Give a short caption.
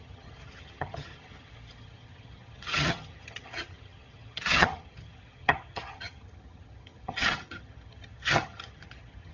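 A santoku knife chopping spring onions on a wooden cutting board: sharp knocks of the blade against the board at an irregular pace, some in quick pairs.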